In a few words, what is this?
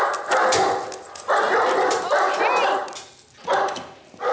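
dog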